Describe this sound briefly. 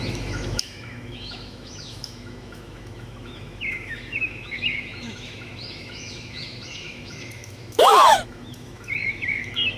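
African grey parrot calling.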